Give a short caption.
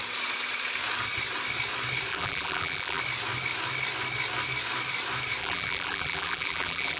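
Electric hand mixer's motor running steadily with a whine, its wire whisk beaters whipping eggs into a thick foam in a bowl.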